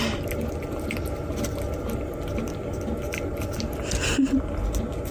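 A cat licking a liquid treat from a squeeze tube held in a hand: a run of quick, wet tongue clicks and smacks. A brief louder sound comes about four seconds in.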